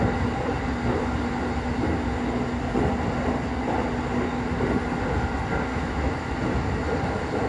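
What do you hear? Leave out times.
JR Keiyo Line rapid electric train running at speed, heard from inside the passenger carriage: a steady running noise of wheels on rail, with a faint low hum that comes and goes.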